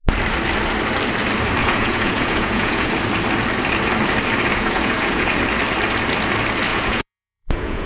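Khichdi of rice, dal and water simmering in a covered pan: a steady bubbling hiss as the water cooks down into the rice. It starts loud after a short break and settles, with a second short break near the end.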